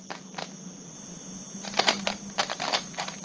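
Plastic Skewb puzzle being twisted by hand, a run of quick clicking turns in short clusters as the puzzle is set up for the next case.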